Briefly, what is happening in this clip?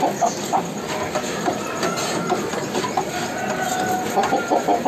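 Aseel rooster clucking in short runs of three to five quick, low clucks.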